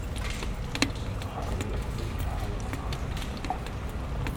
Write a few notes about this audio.
rainwater from a down pipe, the city, the country & me: june 1, 2012, 99 facets of rain